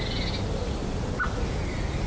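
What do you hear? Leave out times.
Dawn chorus: many garden birds singing and calling at once over a steady low rumble.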